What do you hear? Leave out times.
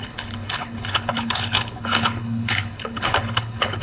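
Small irregular clicks and ticks of a nut being turned off a threaded bolt by hand on a thin aluminium enclosure panel, with fingers scraping on the metal, over a faint steady low hum.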